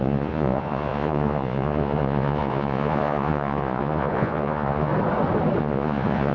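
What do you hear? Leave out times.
Wind rushing over the microphone of a camera on an open scooter moving along a road, mixed with tyre and road noise: a loud, steady rumble.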